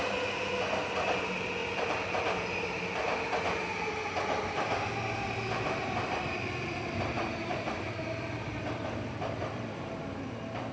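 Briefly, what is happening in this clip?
Electric commuter train running on rails, its motor whine falling slowly and steadily in pitch as it slows, with wheel clatter and scattered clicks over the rail joints.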